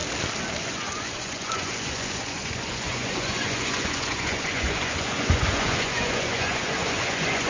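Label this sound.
water slide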